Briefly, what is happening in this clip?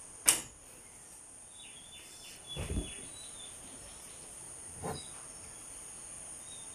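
Wooden glass-paned casement windows being swung open: scattered knocks and clicks of the frames and latches.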